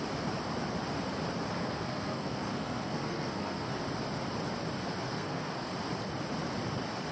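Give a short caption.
Stream water rushing steadily over rocks.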